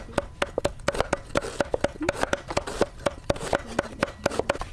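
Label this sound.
cleaver chopping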